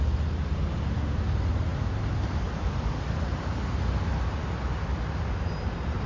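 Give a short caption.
Steady low rumbling outdoor noise, without distinct events.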